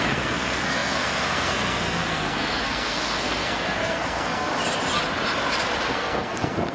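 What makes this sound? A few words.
traffic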